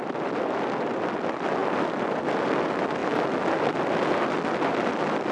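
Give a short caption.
Steady wind rushing over the microphone of a camera mounted on a moving motorcycle's handlebars, with the Buell XB9SX's engine mostly buried beneath it.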